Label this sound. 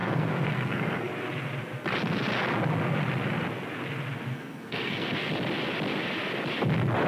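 deck gun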